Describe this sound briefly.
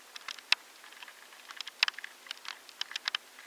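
Grain weevil (Sitophilus granarius) larvae inside barley kernels, picked up by a high-sensitivity sensor.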